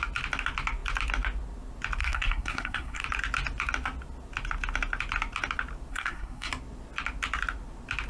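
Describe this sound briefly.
Typing on a Drop ALT low-profile mechanical keyboard with lubed and filmed Drop Halo Clear tactile switches and MT3 keycaps: fast runs of keystrokes broken by several short pauses. There is no spring ping, the stock springs having been swapped for 65 g ones.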